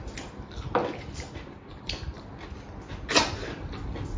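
Close-miked eating sounds: chewing and wet mouth noises as food is eaten by hand, with a few short smacks or clicks, the loudest about three seconds in.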